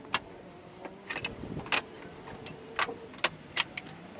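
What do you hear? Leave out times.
Pallet wood offcuts knocking and clattering as they are handled and laid on a wooden table: a string of sharp, separate wooden knocks.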